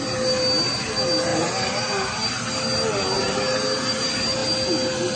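Upright bagless vacuum cleaner running while it is pushed across carpet: a steady rush of air with a high, steady whine, and a lower tone that wavers up and down.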